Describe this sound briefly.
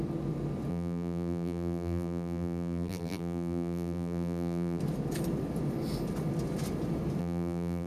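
Steady cabin noise of an Airbus A320 taxiing after landing: engines at idle and air-conditioning, a strong low hum with a faint steady whine above it and a few light clicks.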